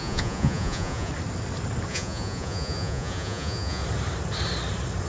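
Insects chirping outdoors, a short high chirp repeating about once a second, over a steady low rumble with a few soft clicks.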